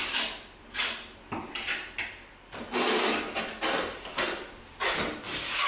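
Hand trowel scraping wet white compound onto a wall and scooping more from a plastic bucket, in a series of short scraping strokes. The loudest strokes come about three seconds in and near the end.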